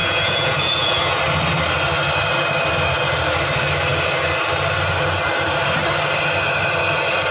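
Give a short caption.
Gas welding torch flame burning steadily with a hiss over a low rumble as aluminium is melted into a weld on a rickshaw's silencer bracket.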